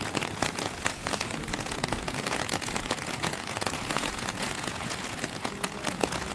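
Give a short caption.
Steady rain, an even hiss thick with sharp ticks of individual drops.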